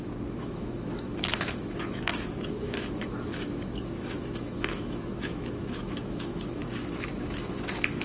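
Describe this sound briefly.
Crisp corn tostadas crunching as they are bitten, topped with crab-and-shrimp ceviche, with chewing in between. The sharp cracks come at scattered moments over a steady low hum.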